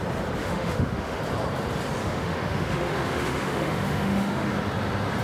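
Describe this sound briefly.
Street ambience: steady road-traffic noise.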